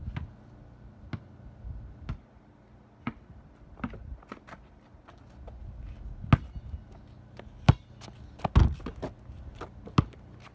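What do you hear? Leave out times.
Basketball bouncing on asphalt during a game, a long run of irregular bounces with now and then a much louder knock, over a low rumble.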